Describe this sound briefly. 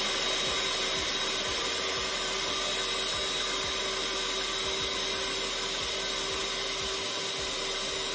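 Electric hand mixer running at a steady speed, its beaters whisking four raw eggs in a glass bowl: an even motor hum with a steady whine.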